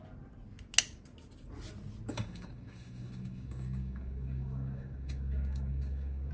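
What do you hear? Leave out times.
Small clicks and taps of a mirrorless camera body being handled and turned in the hands.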